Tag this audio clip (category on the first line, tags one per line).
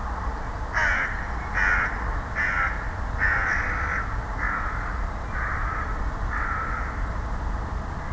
Soundscapes > Nature
nature
natural-soundscape
phenological-recording
meadow
soundscape
field-recording
raspberry-pi
alice-holt-forest